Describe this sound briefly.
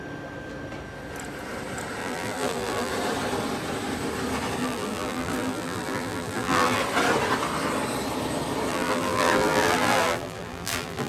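Straw fire burning in a pan for searing bonito.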